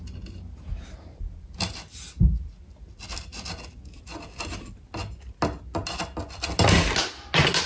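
A thin metal strip being bent by hand over a round metal rod on a wooden workbench, scraping and clicking against the rod and the bench in short, irregular scrapes. The loudest scrapes come about six and a half and seven and a half seconds in.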